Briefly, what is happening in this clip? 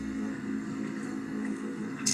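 A person chewing sticky rice cake, with a few faint mouth clicks now and then, over a steady low hum.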